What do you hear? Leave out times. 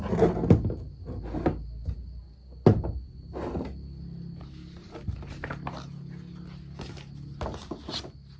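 Plastic skincare bottles and a jar being picked up and set down on a tabletop, with a few sharp knocks.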